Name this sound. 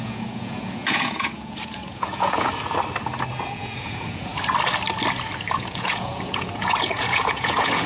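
water splashing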